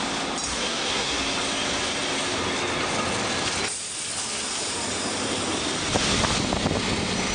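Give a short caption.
An old Lisbon tram (Remodelado type) running on street rails, heard from on board: a steady rumble and rattle of wheels on track.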